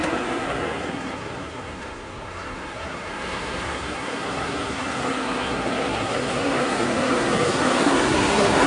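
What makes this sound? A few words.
bus engine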